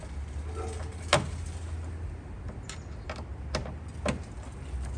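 Scattered clicks and knocks of a plastic frunk bin and a screwdriver being handled while a screw is started through the bin into its bracket, with one sharper knock about a second in.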